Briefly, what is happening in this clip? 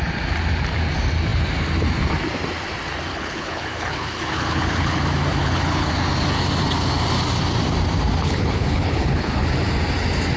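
Road traffic: a low engine rumble with some wind on the microphone.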